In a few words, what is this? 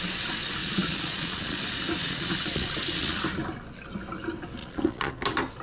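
faucet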